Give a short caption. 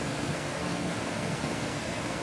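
Waterfall pouring over rock ledges into a pool: a steady, even rush of falling water.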